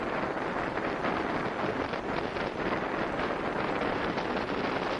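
Wind rushing over the microphone of a camera on a bicycle descending at about 40 km/h: a loud, steady rush of noise.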